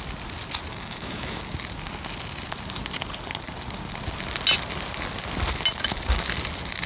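Small wood fire in a folding metal stick stove, faintly crackling and popping at irregular intervals over a light hiss just after being lit.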